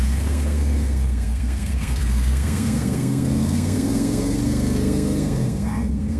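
LS V8 engine swapped into a 1996 Camaro, running, then revved about two and a half seconds in: its pitch rises for a couple of seconds and then eases back down.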